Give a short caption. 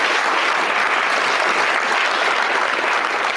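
Lecture audience applauding steadily, a dense sustained clapping that starts abruptly just at the opening, in response to the speaker's closing "Thank you."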